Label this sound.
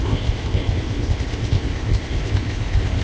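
tractor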